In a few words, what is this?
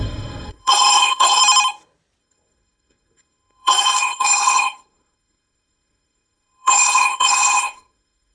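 telephone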